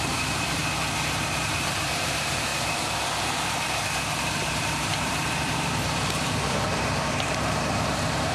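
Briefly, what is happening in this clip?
Chevrolet V8 engine of a custom 1954 Chevy half-ton pickup idling steadily, with a few brief knocks and rustles in the first part.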